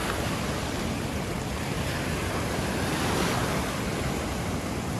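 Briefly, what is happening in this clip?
Ohio River waves washing and breaking over the shallows, a steady rushing, with wind buffeting the microphone.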